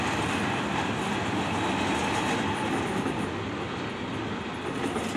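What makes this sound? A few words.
freight train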